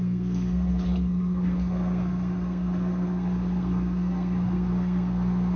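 Frigidaire FFCD2413UB1A dishwasher running just after its Start button is pressed, its pump motor giving a steady low hum.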